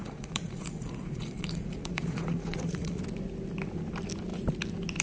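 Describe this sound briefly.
Kittens crunching dry kibble from a plastic bowl: a quick, irregular run of small crunches and clicks over a steady low hum.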